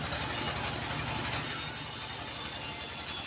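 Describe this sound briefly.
Band sawmill running steadily, its blade cutting lengthwise through logs with a high whine.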